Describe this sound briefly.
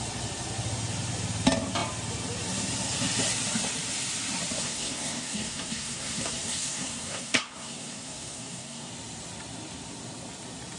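Steady hiss of food cooking over high heat.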